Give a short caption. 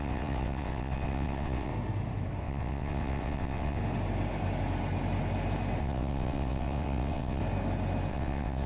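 Log truck's diesel engine running steadily with a deep hum while it drives the hydraulics of its self-loading knuckleboom crane.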